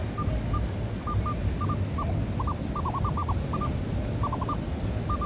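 Minelab Manticore metal detector giving short high chirps in quick irregular clusters as the coil is swept over the sand, over a steady low rumble.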